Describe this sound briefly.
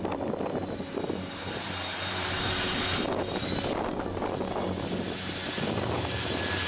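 Boeing 747 jet engines on a low landing approach, a whistling whine over a steady rush and wind on the microphone. The whine rises in pitch as the jet comes overhead.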